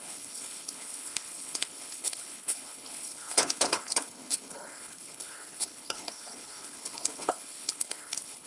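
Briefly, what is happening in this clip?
Chicken pieces sizzling as they are stir-fried in a non-stick frying pan.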